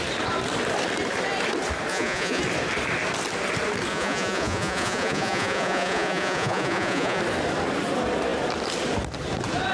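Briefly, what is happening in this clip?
Repeated thuds of bodies being thrown onto padded judo mats during a ju-jitsu multiple-attacker defence, over continuous voices echoing in a large hall.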